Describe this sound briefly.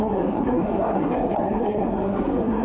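Steady water noise of a jellyfish aquarium tank: an even rush with a faint low hum underneath and a few faint clicks.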